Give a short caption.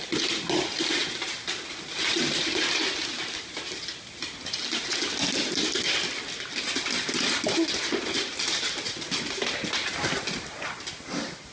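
Two West Highland White Terriers playing, their claws clicking and scrabbling on a hard floor in quick irregular runs of ticks as they wrestle and dash about.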